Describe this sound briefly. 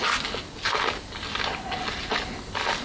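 A sip of bourbon from a tulip-shaped nosing glass, held and worked around the mouth while tasting: a string of soft, irregular wet mouth clicks and lip smacks.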